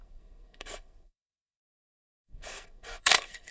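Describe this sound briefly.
Steady engine hum heard from inside a moving vehicle.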